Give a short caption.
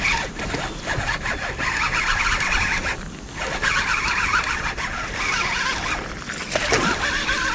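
Baitcasting reel being cranked in short stretches, a rasping whir of the gears again and again with brief pauses.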